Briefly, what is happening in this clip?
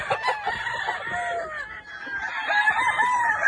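Gamefowl roosters crowing and clucking, many calls overlapping one another throughout.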